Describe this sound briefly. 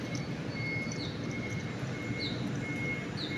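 Fuel pouring in a thin stream from a jug into a new spin-on fuel filter, filling it before fitting, a steady low splashing trickle.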